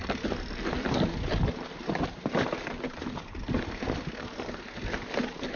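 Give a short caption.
Santa Cruz Bronson enduro mountain bike descending a rocky dirt trail: tyres crunching over loose stones, with frequent sharp knocks and rattles from the bike as it hits rocks.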